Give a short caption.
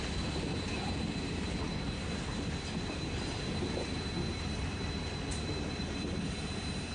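Passenger train coaches rolling past on the rails: a steady, uneven low rumble of wheels on track.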